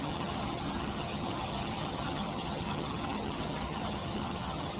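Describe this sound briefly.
Steady rushing noise at a constant level, with no distinct events.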